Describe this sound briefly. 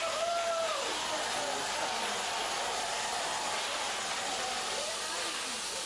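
The Man Engine, a giant mechanical miner puppet, venting vapour with a steady loud hiss, with crowd voices underneath.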